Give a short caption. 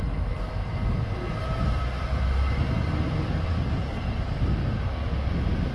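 Steady low rumble of a train running, with a few faint steady tones over it.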